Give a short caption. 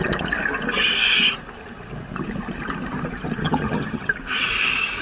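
Scuba diver breathing through a regulator underwater: a short hiss on each breath in.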